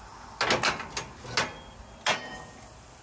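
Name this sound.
cutting torch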